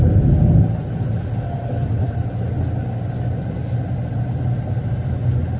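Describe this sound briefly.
A car driving, with a steady low engine and road rumble.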